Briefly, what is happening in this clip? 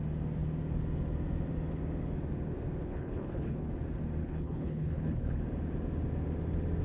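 Car engine and road noise heard from inside the cabin while driving: a steady low hum whose pitch climbs slowly.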